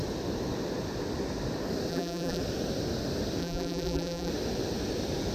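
Steady rush of flowing river water, an even, unchanging noise.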